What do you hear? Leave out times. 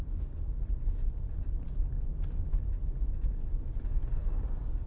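A car driving along a road: a steady low rumble of engine and tyre noise.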